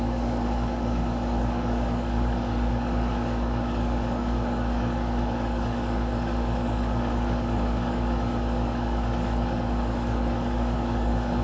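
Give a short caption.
Steady machine hum with several fixed tones and no change in level, from a motor running.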